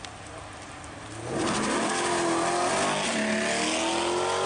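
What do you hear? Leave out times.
Chevrolet C8 Corvette's V8 accelerating hard away, exhaust rising in pitch and dropping back several times as it shifts up through the gears.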